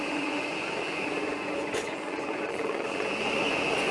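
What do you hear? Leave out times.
Pilatus Railway electric rack railcar running on its cog rack.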